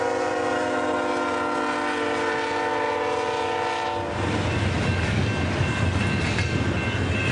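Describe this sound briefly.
BNSF diesel freight locomotive's air horn sounding a run of blasts as it approaches a road crossing, the last blast held long.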